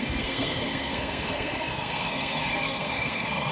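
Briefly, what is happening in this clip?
Twin-engine business jet taxiing past at low power, its rear-mounted jet engines giving a steady high whine over a low rumble.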